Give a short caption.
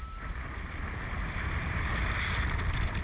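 Airflow buffeting the microphone of a camera on a paraglider in flight.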